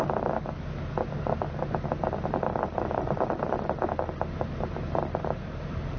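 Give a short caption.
Diesel railcar standing still with its engine idling, a steady low hum.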